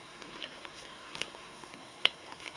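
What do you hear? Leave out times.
Shetland Sheepdog puppy chewing a large rawhide bone: irregular clicks and crackles of its teeth on the hide, some in quick clusters.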